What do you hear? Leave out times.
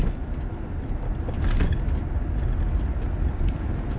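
Steady low road and engine rumble heard inside a moving car's cabin at cruising speed, with a few brief knocks.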